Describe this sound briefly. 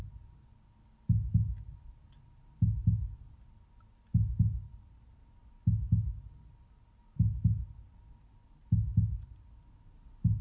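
Slow, steady heartbeat sound.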